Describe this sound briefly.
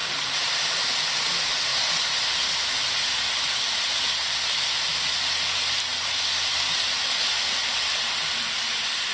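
HO scale model freight train rolling past on the track: a steady noise of the car wheels on the rails, with the hum of the locomotive motors.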